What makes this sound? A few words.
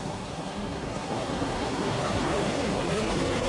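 ocean waves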